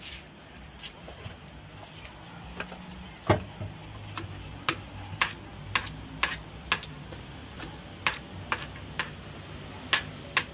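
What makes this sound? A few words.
clicks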